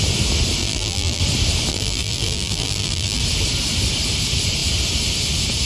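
Outdoor ambience: a steady high-pitched insect hiss, like a chorus of cicadas or crickets, with a low rumble underneath.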